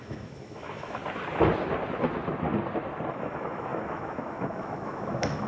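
Thunderstorm sound: a steady rain-like hiss with a loud crack of thunder about a second in and a second, sharper crack near the end.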